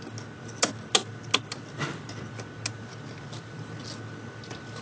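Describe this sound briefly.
Plastic retaining clips and the inner window frame of an RV door clicking and snapping at irregular intervals as the frame is pried loose from the outer frame. The clicks come thickest just before the frame comes free, over a steady hum.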